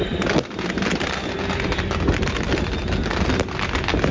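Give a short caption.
Strings of firecrackers going off in rapid, irregular cracks over a steady low rumble.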